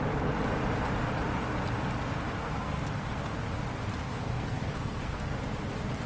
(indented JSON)
{
  "title": "Ascolto il tuo cuore, città. I listen to your heart, city. Several chapters **SCROLL DOWN FOR ALL RECORDINGS** - Round midnight with light rain in the time of COVID19 Soundscape",
  "date": "2020-06-08 23:42:00",
  "description": "\"Round midnight with light rain in the time of COVID19\" Soundscape\nChapter CIII of Ascolto il tuo cuore, città, I listen to your heart, city\nMonday, June 8th – Tuesday June 9th 2020. Fixed position on an internal terrace at San Salvario district Turin, ninety-one days after (but day thirty-seven of Phase II and day twenty-four of Phase IIB and day eighteen of Phase IIC) of emergency disposition due to the epidemic of COVID19.\nStart at 11:42 p.m. end at 00:01 a.m. duration of recording 19'22''.",
  "latitude": "45.06",
  "longitude": "7.69",
  "altitude": "245",
  "timezone": "Europe/Rome"
}